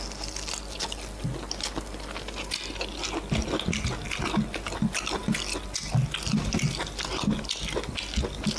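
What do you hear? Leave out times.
Close-miked eating sounds of a person chewing efo riro stew with meat and semolina fufu: dense, irregular smacking and clicking mouth noises.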